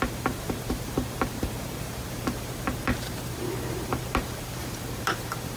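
Small, irregular taps of a round-tipped stylus dabbing acrylic paint onto a canvas panel, about fifteen faint ticks with a few sharper ones near the middle and end.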